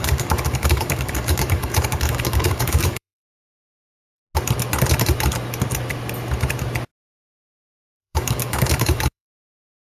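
Rapid computer keyboard typing in three runs: a long one of about three seconds, a second of about two and a half seconds after a short pause, and a brief third near the end, with silence between them.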